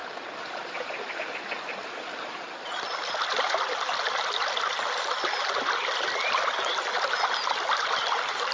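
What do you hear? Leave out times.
Shallow stream running and trickling over stones, a steady rush of water. It changes abruptly.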